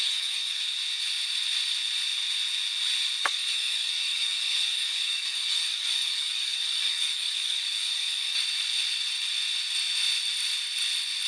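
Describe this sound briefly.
Metal lathe running steadily with its chuck spinning, a constant high hiss-like whir.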